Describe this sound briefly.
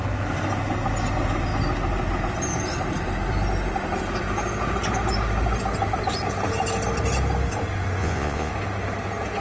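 Diesel engines of earthmoving machinery (a bulldozer pushing soil with dump trucks on site) running steadily under load, with short high squeaks now and then.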